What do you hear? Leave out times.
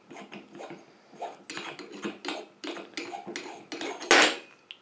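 Steel wrenches clicking and scraping on the threaded joint of a Hielscher UP400St ultrasonic processor's titanium sonotrode, a run of small metallic clicks.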